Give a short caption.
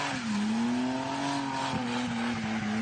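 Car doing a burnout: the engine is held at high revs.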